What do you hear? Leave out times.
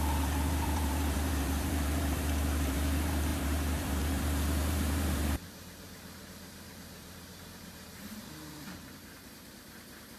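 Clark MH0003 in-seam hydraulic long hole drill rig running while it rotates and feeds a drill rod into a block.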